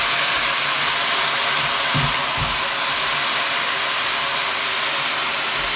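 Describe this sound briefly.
Diced chicken and vegetables frying in a pot.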